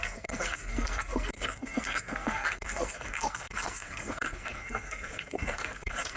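Close-up eating sounds: a person chewing grilled chicken and biting into a raw green chilli, a steady run of short crunches and wet chewing clicks.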